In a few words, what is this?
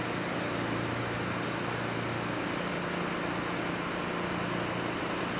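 fire truck engine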